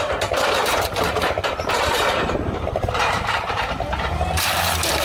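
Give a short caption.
Diesel engine of a Cat 262D skid steer running steadily under load as its pallet forks press on and drag an old television over dirt. Several loud bursts of crunching and scraping come through over the engine.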